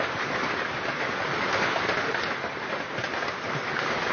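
Heavy hailstorm: a loud, steady clatter of hailstones and rain pelting down, with a few sharper single hits standing out.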